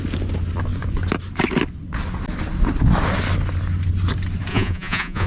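Camping gear being unpacked from a backpack by hand: fabric and bag rustling, with several sharp knocks and clinks as items are pulled out and set down on the tent floor.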